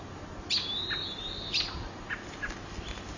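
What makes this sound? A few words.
songbird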